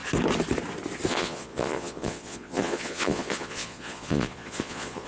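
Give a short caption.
A fabric tool bag being handled, turned and set down on a counter: irregular rustling of the canvas with scattered knocks and clicks.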